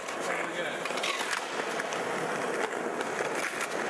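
Skateboard on a concrete floor: a couple of sharp clacks about one and a half seconds in as the board goes down, then the steady rumble of its wheels rolling as the skater pushes off.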